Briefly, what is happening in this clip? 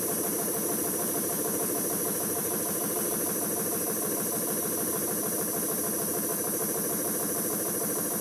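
Siemens iQ WIQ1430 front-loading washing machine running a spin-only cycle with a wet load of towels: a steady motor and drum hum with no break.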